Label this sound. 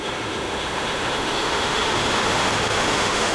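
animal call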